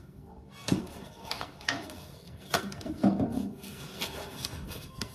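Soft handling noises: a paint-chip fan deck strip and paper swatch cards being moved and flexed over a table, with a few faint clicks and taps spread through.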